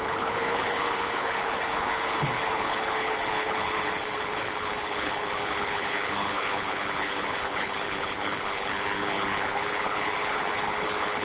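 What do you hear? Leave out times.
Parkside PFBS 160 B2 rotary multi-grinder running at about 20,000 RPM with a cut-off disc.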